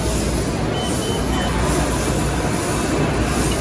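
Steady rumble and hiss of a busy exhibition hall, with a few faint, short, high beeps about a second in and again near the end.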